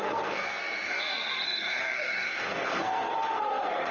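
Gymnasium scoreboard buzzer sounding one steady tone for about two seconds, marking the end of a wrestling period, over crowd shouting.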